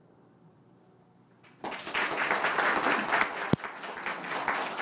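A brief hush, then audience applause breaks out suddenly about two seconds in and continues as dense clapping.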